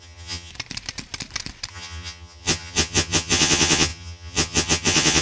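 Paintball markers firing: faint scattered pops, then two rapid strings of loud, sharp shots, about ten speeding up in under a second and a half, and about seven more just before the end.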